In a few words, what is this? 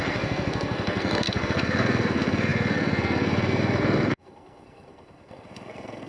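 vehicle engine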